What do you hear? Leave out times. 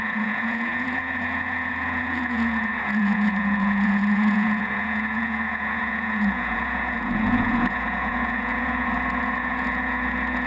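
Mini jet boat's engine running under way.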